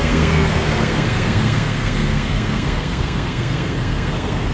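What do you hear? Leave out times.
Steady street traffic noise: an even rumble and hiss of passing vehicles.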